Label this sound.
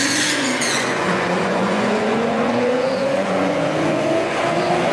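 race car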